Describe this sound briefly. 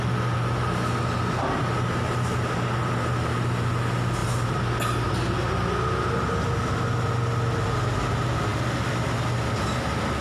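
Container crane machinery running with a steady loud drone: a deep hum under a steady high whine.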